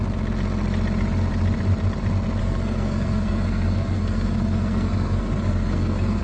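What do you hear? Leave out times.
Small fishing boat's engine idling, a steady low hum that does not change in pitch.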